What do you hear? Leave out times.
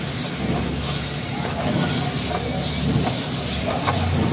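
A puri deep-frying in hot oil in a kadhai.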